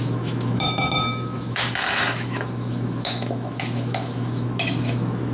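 Measuring spoon scooping baking powder from its can, clinking on the can's rim and scraping as it is levelled: a few sharp ringing clinks among short scrapes.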